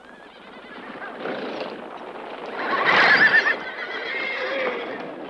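A herd of horses neighing: several whinnies, the loudest and longest about three seconds in, over the steady noise of the herd.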